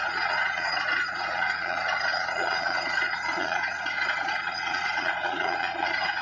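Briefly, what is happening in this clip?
Truck-mounted borewell drilling rig running while it drills: a loud, steady, continuous mechanical noise of the rig's engine and drilling machinery.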